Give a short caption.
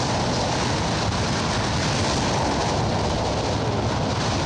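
Steady, loud wind noise buffeting the microphone while riding a gas-powered vehicle along a road, with a low steady engine hum underneath.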